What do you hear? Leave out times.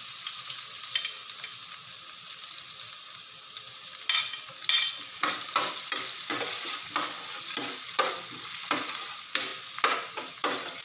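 Diced onions sizzling in butter and oil in a stainless steel frying pan, being sautéed until fragrant.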